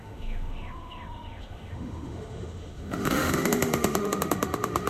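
A bird chirps repeatedly with short falling notes. About three seconds in, a small two-stroke gas bicycle engine (80cc kit type) approaches and goes past close by, running loud with a fast, even pulsing from its exhaust.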